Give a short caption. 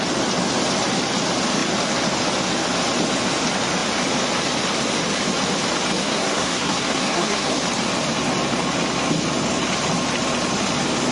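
Cobblestone pouring and sliding from the pile onto a running conveyor belt as a barge is unloaded: a steady rushing rattle of stones that does not let up, over a faint machinery hum.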